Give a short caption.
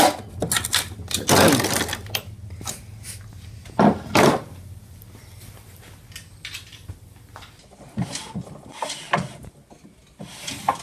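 Piston being tapped down through a ring compressor into the cast-iron cylinder of a Kohler K341 single-cylinder engine with a wooden tool handle.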